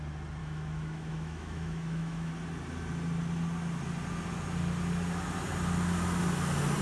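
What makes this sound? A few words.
diesel train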